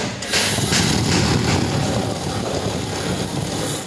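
Currency counting machine feeding a bundle of banknotes through its rollers: a loud, fast whirring rush of paper that starts about half a second in and stops shortly before the end.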